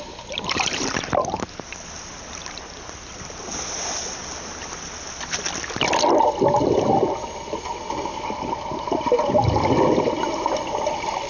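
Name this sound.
diver bubbles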